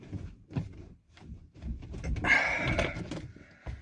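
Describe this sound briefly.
Irregular knocks and thunks as a car steering wheel and its fittings are yanked and worked at by hand, being forced off.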